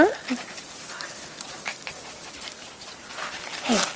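A young puppy being held and handled close up: faint, scattered small noises and rustling of fur and hands, between a woman's brief 'Huh?' at the start and 'Hey' at the end.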